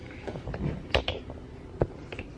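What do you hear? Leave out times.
Thick pancake batter being stirred in a plastic bowl.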